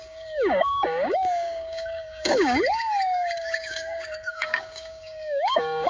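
Minelab GPZ 7000 gold detector's audio: a steady threshold hum, broken three times by swooping target signals that dip low and then climb to a higher tone. The signals come as clumps of clay holding a small gold nugget are passed over the coil; the prospector calls it "really good".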